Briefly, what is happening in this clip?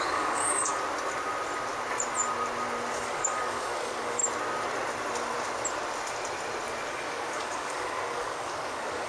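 Distant heavy earthmoving machinery, a dump truck and a bulldozer, running with a steady drone while the truck tips its load, with small birds chirping many times.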